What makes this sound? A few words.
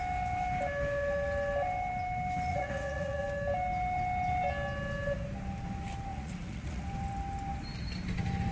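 level crossing alarm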